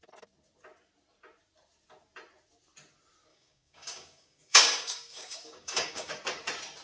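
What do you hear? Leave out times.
Light clicks and knocks from the metal parts of a Shopsmith Model 510 being handled.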